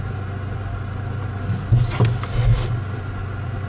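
Steady low hum in the background, with a few light knocks and a scrape a little after two seconds in as a plastic ruler is shifted and set down on paper for pencil drawing.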